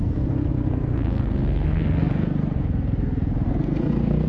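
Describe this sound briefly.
Motocross bike engine under hard riding, revving up and dropping back again and again as the rider accelerates, shifts and backs off around the dirt track.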